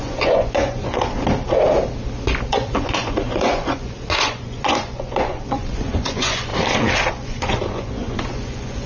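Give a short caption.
Plastic LEGO bricks clicking and clattering as they are picked from loose pieces on the table and pressed onto the model, a run of short irregular clicks.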